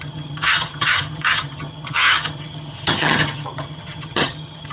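Cardstock being handled and slid against another sheet of card: about six short papery rustles at irregular intervals, the longest a little after three seconds in.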